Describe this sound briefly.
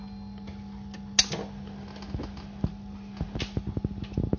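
Automatic record changer of a Siemens radio-gramophone working through its change cycle, started by pressing its button.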